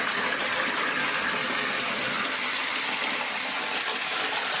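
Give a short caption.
Tap water pouring steadily into a bathtub, splashing into the shallow, foaming water already in the tub.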